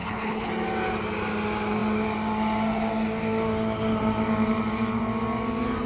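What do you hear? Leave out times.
Several Mini 1000 class race cars, with their roughly 1000 cc engines of about 100 hp, running hard as they lap the circuit. The notes of the overlapping engines rise and fall with the revs as the cars come through the bends and pass.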